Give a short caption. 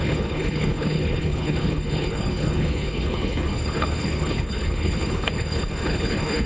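Prinoth snowcat's diesel engine running steadily under way, heard from inside the vibrating cab.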